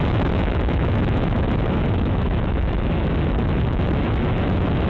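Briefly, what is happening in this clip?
Motor and propeller of an FPV model aircraft heard through its onboard camera, largely buried under wind rushing over the microphone.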